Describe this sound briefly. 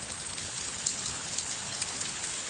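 Steady rain falling on stone paving and garden plants, a dense even hiss with many small drop ticks.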